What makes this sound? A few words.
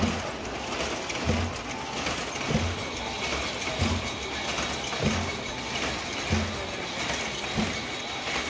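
weaving loom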